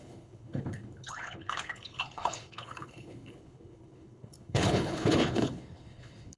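Close-up wet mouth sounds of eating: a run of small smacks and clicks, then a louder noisy burst about five seconds in.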